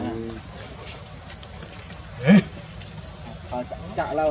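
Steady high-pitched insect drone throughout, with a few short wavering calls near the start and near the end. The loudest sound is one brief cry that rises and falls in pitch about two and a half seconds in.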